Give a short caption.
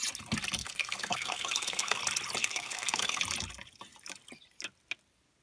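Water rushing out of a brass ball float valve into a cold water tank as the float arm is pushed down.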